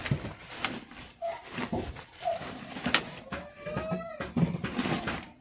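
Plastic bag crinkling and rustling as it is pulled over a bucket and pressed down as a cover, with a few sharp crackles. A few short animal calls sound in the background, the longest a rising call just after the middle.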